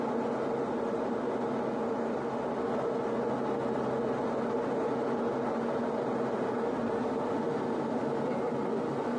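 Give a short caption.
Cabin noise of a Diamond DA-40 single-engine light aircraft during landing: the steady drone of its piston engine and propeller mixed with airflow noise.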